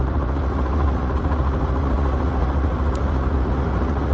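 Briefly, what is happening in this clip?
Robinson R44 helicopter's piston engine and rotors running steadily in flight, heard inside the cabin.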